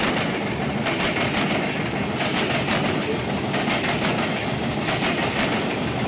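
Freight train of CSX coal hopper cars rolling across a railroad diamond, the steel wheels banging over the crossing's gaps in a rapid, irregular clatter.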